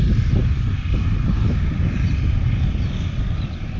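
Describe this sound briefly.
Wind buffeting the microphone.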